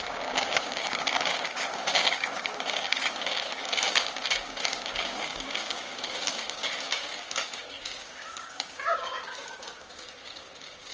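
A small child's bicycle with training wheels rolling and rattling over concrete, with a steady stream of small clicks and clatter that fades as the bike moves away. A short high call is heard about eight and a half seconds in.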